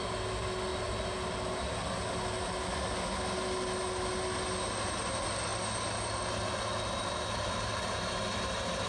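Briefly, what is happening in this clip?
Boeing 767-300ER's twin turbofan jet engines at taxi idle as the airliner taxies past.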